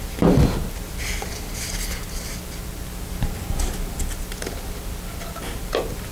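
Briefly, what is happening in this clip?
Small handling sounds at a work table while gluing paper rocket parts.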